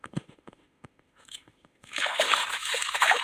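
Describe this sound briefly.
Hands sloshing and squelching through shallow, muddy pond water in irregular bursts, feeling in the mud for snails.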